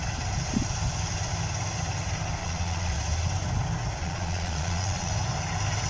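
Kubota rice combine harvester running steadily as it cuts, heard as an even low engine drone.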